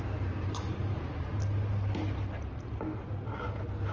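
Blanched spinach being lifted by hand out of hot water in an aluminium pot: a few faint scattered clicks and soft wet handling sounds over a low steady hum.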